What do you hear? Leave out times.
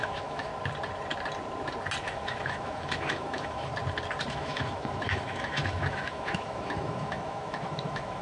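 Light clicks and ticks of a plastic toy-car chassis and its small circuit board being handled and worked loose by hand, with a few sharper clicks, over a faint steady hum.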